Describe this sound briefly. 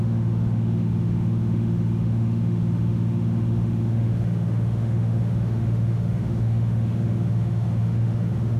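DH Beaver's Pratt & Whitney R-985 nine-cylinder radial engine and propeller running steadily with a deep, loud drone, heard from inside the cockpit as the floatplane moves on the water.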